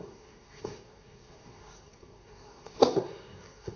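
Metal utensil knocking and scraping against a plastic mixing bowl while stirring stiff glutinous rice flour dough: four short knocks, the loudest a little past the middle.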